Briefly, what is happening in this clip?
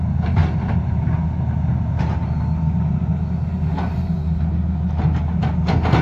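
Tata Hitachi crawler excavator's diesel engine running steadily.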